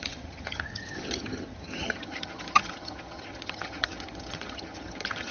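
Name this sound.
chewing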